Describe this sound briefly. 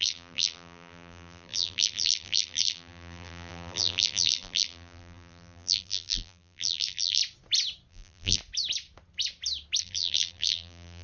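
Bar-winged prinia (ciblek) singing.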